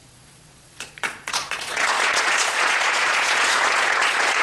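Audience applauding: a few scattered claps about a second in, quickly swelling into steady full applause.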